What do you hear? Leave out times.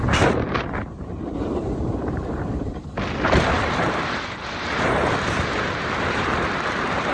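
Wind buffeting the microphone while moving fast down a groomed ski slope, a low rumble.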